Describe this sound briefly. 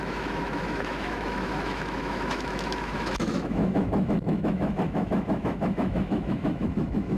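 Steam-hauled passenger train running, heard from a coach: a steady rumble.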